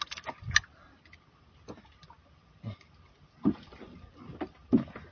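A cluster of small clicks, then single soft thumps about once a second, as a freshly caught fish and handline are handled aboard a small boat.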